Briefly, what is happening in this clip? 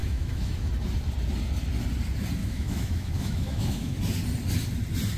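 Freight train cars rolling past, a steady low rumble of steel wheels on rail with repeated clicks as the wheels cross rail joints.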